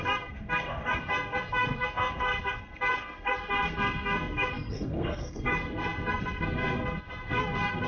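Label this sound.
car horn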